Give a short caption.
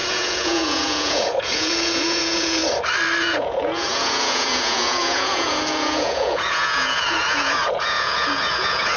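Small electric motor of a remote-control toy vehicle whining, starting and stopping over and over, its pitch sagging now and then under load.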